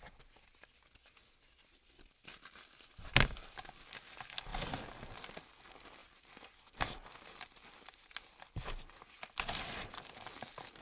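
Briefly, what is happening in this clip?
Crushed gym chalk and cornstarch powder with small leftover chunks being squeezed and rubbed between the hands.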